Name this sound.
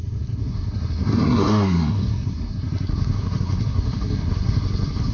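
motorcycle exhaust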